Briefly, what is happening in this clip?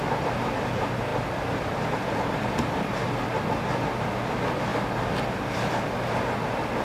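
Steady mechanical noise, an even rumble and hiss with a low hum, holding one level throughout, with a few faint light ticks on top.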